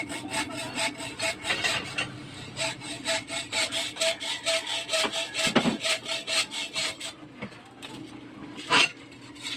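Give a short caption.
Hacksaw cutting through steel reinforcing bar with quick, steady back-and-forth strokes, the blade rasping on the metal.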